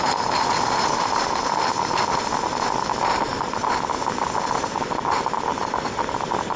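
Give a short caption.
Moka-style stovetop coffee maker on a canister gas burner, hissing steadily as it boils and pushes steam and coffee up through the grounds.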